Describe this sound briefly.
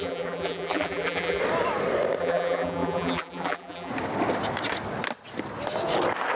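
Skateboard wheels rolling on concrete, with several sharp knocks of the board popping and landing during tricks.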